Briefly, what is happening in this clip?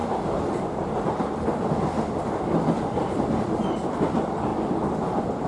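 Yoro Railway electric train heard from inside the passenger car while running: a steady rumble of wheels and running gear on the rails.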